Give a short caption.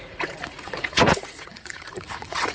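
Gloved hands stirring and kneading a watery cement slurry in a plastic bucket: soft sloshing and squelching.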